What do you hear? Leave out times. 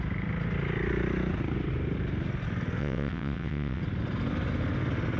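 Beta 200RR two-stroke enduro motorcycle being ridden off-road, its engine revving up and down again and again with the throttle over a steady low rumble.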